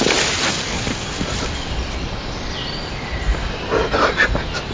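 Hands scraping and digging through damp soil and leaf litter, a rustling scratch that dies down after about two seconds. A brief rustle comes again near the end, over faint bird chirps.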